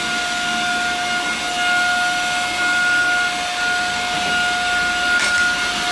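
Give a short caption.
Vacuum cleaner running steadily, a high whine over a rushing hiss, its nozzle worked over a longhaired kitten's coat.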